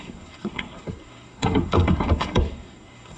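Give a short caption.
Knocks and clatter of objects being handled on a workbench as a gloved hand reaches among tools and a spray can.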